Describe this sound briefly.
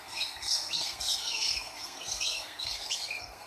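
Rainbow lorikeets chattering and screeching, many shrill calls overlapping without a break.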